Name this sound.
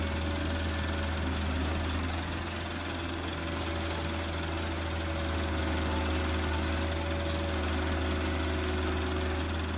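tractor engine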